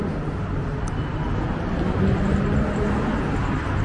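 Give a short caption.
City street traffic: cars passing on a wide road, with steady tyre and engine noise and a low engine hum that swells and fades.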